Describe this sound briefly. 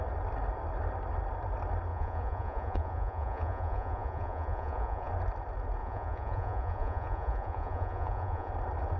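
Wind rumble and road vibration from riding a bicycle, picked up by a handlebar-mounted GoPro Hero 4: a steady low rumble with hiss over it and a few brief clicks from bumps.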